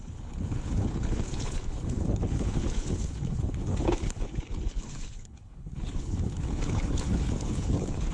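Wind buffeting the microphone of a camera on a mountain bike descending a dirt trail at speed, over a steady rumble from the tyres on the ground. The noise briefly drops away about five and a half seconds in, then returns.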